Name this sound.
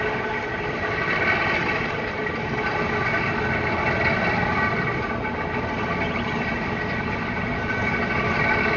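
machine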